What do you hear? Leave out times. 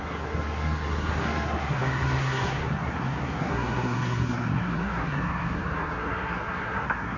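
Street traffic with a steady low engine hum.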